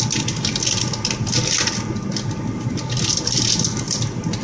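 Plastic wrapper crinkling and crackling as it is peeled off a tube of refrigerated peanut butter cookie dough, with one sharper crack about two seconds in.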